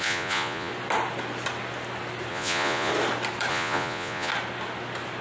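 Scattered light taps and clicks as small clumps of wet cement-and-aggregate mix for homemade aquarium rock drop from a gloved hand into a plastic tub, with a brief soft scraping rustle about three seconds in.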